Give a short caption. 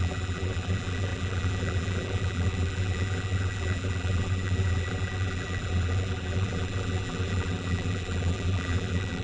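Paramotor engine and propeller running steadily at a constant throttle, a loud, even drone with an unchanging pitch.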